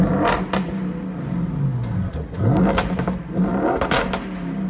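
Audi RS6 Avant performance's twin-turbo V8 being revved hard in short blips while parked, about three rises and falls in pitch. Sharp exhaust cracks come as the revs drop.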